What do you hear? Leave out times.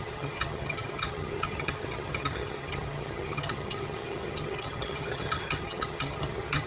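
Small plastic stirrer clicking and tapping against the clear plastic fryer tank of a Bandai Konapun toy kitchen set while stirring a powder-and-water mix.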